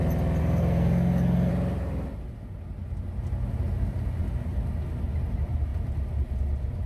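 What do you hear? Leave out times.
Ford Bronco engine and exhaust heard from the driver's seat while driving: a steady low rumble.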